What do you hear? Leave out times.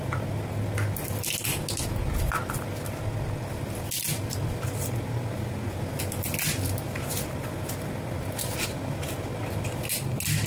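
Chef's knife slicing shallots and working garlic cloves on a plastic cutting board: irregular sharp taps and clicks of the blade, with soft crackles as the papery garlic skins break.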